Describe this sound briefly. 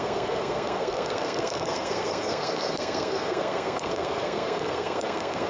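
Small wood campfire crackling.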